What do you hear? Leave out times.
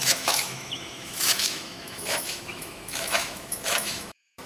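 Kitchen knife chopping leafy greens on a wooden cutting board: irregular sharp knocks of the blade against the wood.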